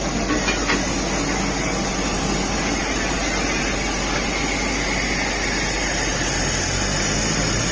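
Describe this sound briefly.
Two coupled steam locomotives moving slowly past, with a steady hiss of steam over the rumble of the running gear.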